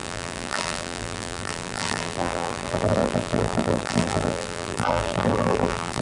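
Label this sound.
hot oil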